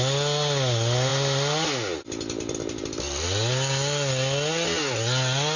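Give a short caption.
Chainsaw cutting through a large log at high revs, its engine pitch repeatedly dipping and recovering as the chain bogs in the wood.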